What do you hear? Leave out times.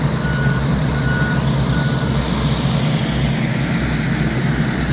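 Heavy diesel work vehicle running.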